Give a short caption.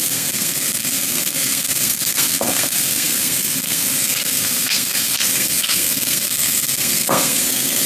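Utensil clicks as chopsticks tip diced onion and carrot into a frying pan.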